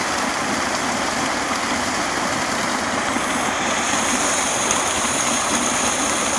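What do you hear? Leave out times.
Creek water rushing steadily.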